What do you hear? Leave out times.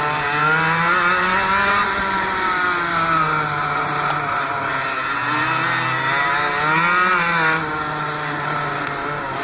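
Racing dirt kart engine heard close up from the onboard camera, its revs falling and rising again through the corners.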